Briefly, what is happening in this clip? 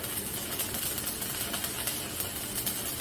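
Stick (shielded metal arc) welding: a 3.2 mm electrode burning a straight bead on thick steel plate at about 100 amps, the arc giving a steady, continuous crackle with fine spatter pops.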